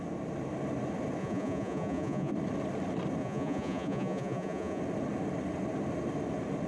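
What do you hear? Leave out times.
UPS delivery truck's engine working hard under throttle while its rear wheels spin in deep snow, a steady rumbling drone, with a few brief knocks scattered through it.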